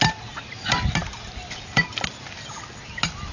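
Heavy cleavers chopping water buffalo foot bones on wooden stump blocks: about eight sharp, irregular chops, several choppers working at once.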